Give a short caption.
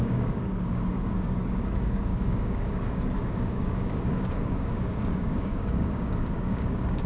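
Scania semi-truck's diesel engine running as the truck drives, heard inside the cab: a steady low drone whose pitch shifts a little a few times as speed changes, over low road rumble.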